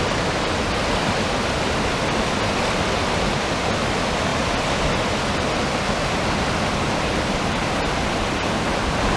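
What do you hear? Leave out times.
Mountain stream rushing through white-water rapids.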